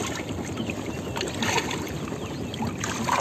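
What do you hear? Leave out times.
Shallow muddy water sloshing and splashing as someone wades through it.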